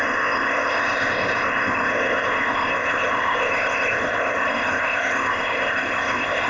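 Loud, steady rush of water and air blowing out of a freshly drilled borewell, over the constant drone of the truck-mounted drilling rig's engine.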